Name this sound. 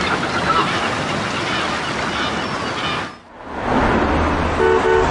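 car horn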